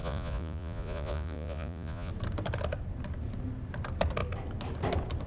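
Typing on a computer keyboard: a fast, uneven run of light key clicks.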